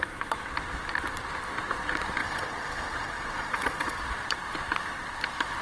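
Bicycle riding along a wet path in the rain: a steady hiss of tyres and rain with scattered sharp ticks and clicks, a louder one about half a second in and another about four and a half seconds in.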